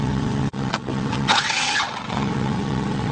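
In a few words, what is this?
miter saw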